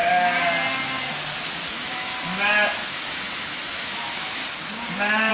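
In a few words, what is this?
sheep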